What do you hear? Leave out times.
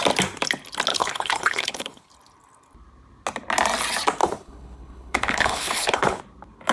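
Water pouring and splashing in about five bursts.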